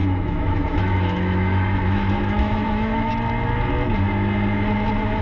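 Peugeot 208 R2B rally car's four-cylinder engine pulling hard under full throttle, heard from inside the stripped cabin. The revs climb slowly, drop sharply about three and a half seconds in, then climb again.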